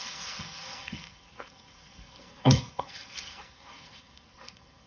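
A long breathy exhale, then small mouth clicks and one short, louder suck or smack at the teeth about two and a half seconds in: sucking at a bit of meat stuck between the teeth.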